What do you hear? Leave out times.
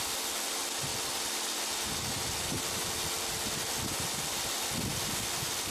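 Steady noise of running aggregate plant machinery, crushed stone feeding and conveying, with faint engine hum, while wind gusts on the microphone.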